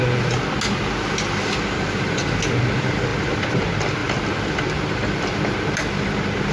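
A few light clicks and taps of hands and tools on a projector's opened circuit board and plastic chassis, over steady background hum. The two sharpest clicks come about half a second in and near the end.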